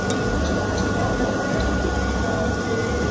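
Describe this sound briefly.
Steady restaurant background noise: a constant hiss and low hum with a thin, steady whine, and a few faint clicks.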